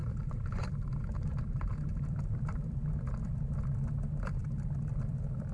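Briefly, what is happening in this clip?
Schwinn dog bike trailer being towed over the road, heard from inside: a steady, loud rumble of the wheels and frame.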